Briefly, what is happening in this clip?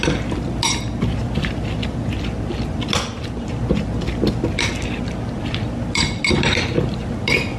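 Metal fork stirring a cucumber, pineapple and strawberry salad in a ceramic bowl, with irregular clinks and taps of the fork against the bowl.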